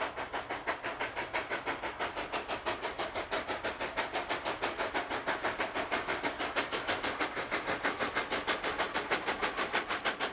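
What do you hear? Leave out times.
Norfolk & Western M-class 4-8-0 steam locomotive working a train.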